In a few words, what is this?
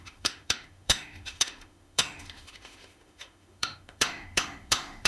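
hammer on anvil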